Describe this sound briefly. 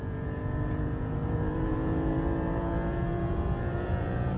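Car engine pulling hard on track.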